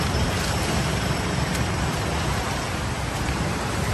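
A steady, even rushing noise with no distinct sounds standing out.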